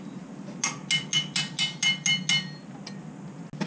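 Eight quick metallic clinks, about four a second, each ringing briefly: a metal hand tool tapping against metal at a tractor's engine sump during an oil change.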